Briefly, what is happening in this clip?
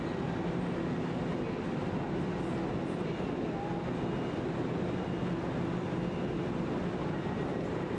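Steady noise of a train: an even rush with a low hum and a few faint steady tones over it, with no clear arrival, departure or other distinct event.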